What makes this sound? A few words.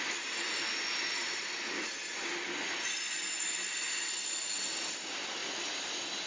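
train wheels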